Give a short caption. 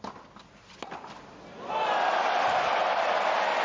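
A few sharp tennis racket-on-ball strikes in a rally, the last a 160 km/h forehand winner.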